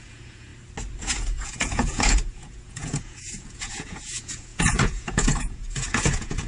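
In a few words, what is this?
metal pan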